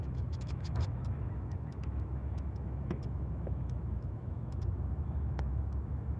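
Outdoor ambience: a steady low rumble with many scattered, irregular sharp clicks and ticks.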